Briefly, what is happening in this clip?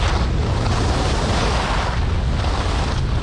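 Wind buffeting the microphone of a skier gliding downhill, a steady loud rush with a heavy low rumble, mixed with the hiss of skis sliding on packed snow.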